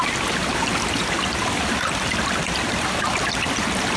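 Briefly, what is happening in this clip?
Small snowmelt stream trickling, with water running into a plastic bottle held in the current.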